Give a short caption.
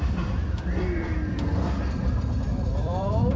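Arrow Dynamics steel roller coaster train being hauled up its chain lift hill: a steady mechanical rumble. A few faint voices can be heard over it.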